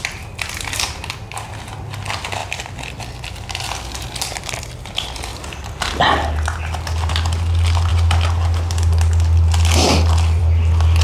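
Plastic wrapping crinkling and rustling in short bursts as small packets are unwrapped by hand, with two louder sharp sounds about six and ten seconds in. A low steady rumble grows louder in the second half.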